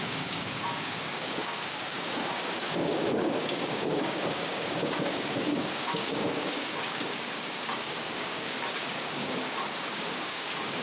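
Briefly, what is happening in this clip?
Heavy rain pouring steadily, with thunder rolling several times.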